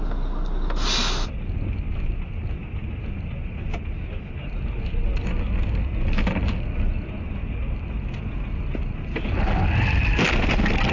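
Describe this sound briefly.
Car on the move as heard by a dash camera: a steady low road-and-engine rumble broken by a few sharp knocks.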